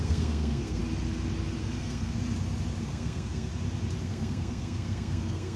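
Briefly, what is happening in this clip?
City bus driving, heard from inside the passenger cabin.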